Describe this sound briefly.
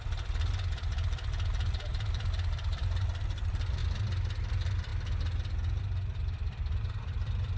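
Meyers Manx dune buggy's 1935 cc air-cooled Volkswagen flat-four running under way.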